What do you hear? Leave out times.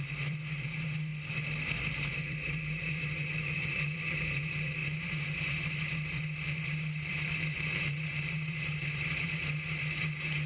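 BriSCA F1 stock car's V8 engine running, heard from on board the car, a loud steady drone that stays at much the same revs throughout.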